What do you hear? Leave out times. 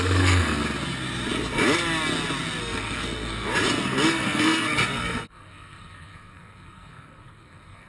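Several dirt bike engines idling and revving together on a race start line, a tangle of overlapping rising and falling engine notes.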